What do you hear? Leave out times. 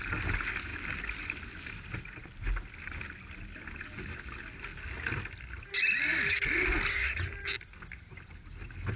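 Choppy water rushing and slapping against the hull of a radio-controlled IOM racing yacht under sail, heard from on deck, with uneven low rumbling surges.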